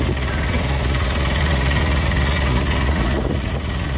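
Auto-rickshaw's small engine running steadily, a constant low hum.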